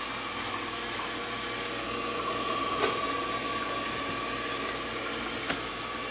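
Electric stand mixer running steadily as it beats eggs and oil, a motor hum with a steady whine on top. A few light knocks come through now and then.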